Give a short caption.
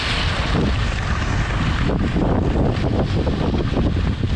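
Wind buffeting a moving action camera's microphone during a downhill ski run, with the steady hiss and scrape of skis on hard-packed snow.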